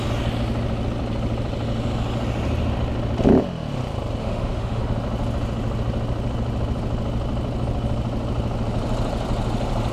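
Engines idling in stopped city traffic, a steady low drone. About three seconds in there is a short loud rev that drops away quickly, and near the end a passing vehicle sweeps by.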